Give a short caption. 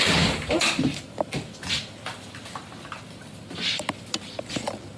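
Handling noise from a handheld camera being carried about: rustles and scattered knocks and clicks.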